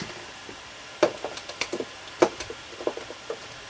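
Painting supplies being handled on a tabletop: a scattered series of light clicks and knocks, the loudest about a second in and near the middle.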